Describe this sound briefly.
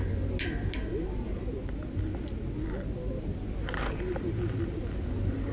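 A few short sharp clicks.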